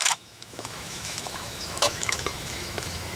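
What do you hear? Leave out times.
Camera shutter firing.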